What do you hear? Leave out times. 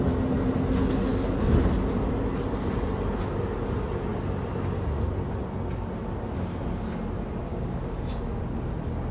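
Interior running noise of a Mercedes-Benz Citaro O530G articulated bus heard from on board.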